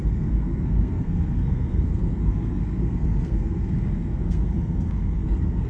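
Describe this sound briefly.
Steady low rumble of an airliner's engines and rushing air, heard inside the passenger cabin, with a few faint clicks.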